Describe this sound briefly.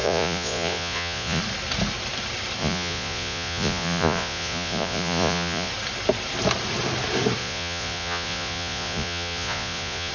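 Food frying in a pan on the stove, a steady sizzling hiss, with scattered short knocks and clatters.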